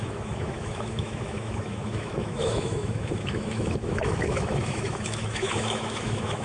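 Wind buffeting the microphone over choppy water lapping against a sea kayak's hull, with several short splashes partway through.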